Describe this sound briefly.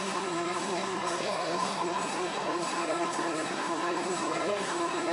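YC1650-5C flexographic printing press running with its paper web feeding through: a steady machine hum and whine made of several constant tones that does not change.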